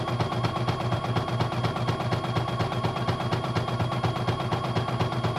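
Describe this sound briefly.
CNY E900 portable computerized embroidery machine stitching a design: fast, even needle clatter with a steady high whine over it.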